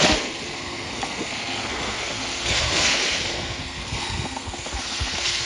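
Small Lake Michigan waves washing onto a sandy shore: a steady rush of surf that swells three times, near the start, about three seconds in and again about five and a half seconds in.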